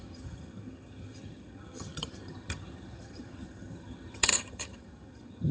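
Hands handling a 3.5-inch hard drive and its circuit board. There is a clatter of sharp clicks and taps at the start, a few light ticks, another clatter about four and a half seconds in, and a dull thump a second later.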